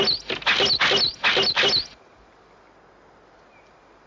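Five quick whooshes of a weapon being swung through the air, one after another over about two seconds.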